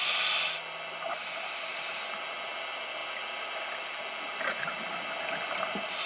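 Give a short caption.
Scuba diver breathing underwater through a regulator.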